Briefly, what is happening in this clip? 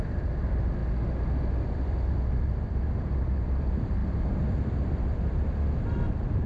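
Car driving steadily along a road: continuous low rumble of engine and tyres.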